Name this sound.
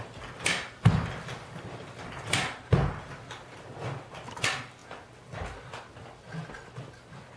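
carpet stretcher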